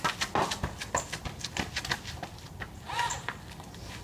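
Footsteps of a person running away across a driveway: quick sharp steps that fade as he gets farther off, with a short call about three seconds in.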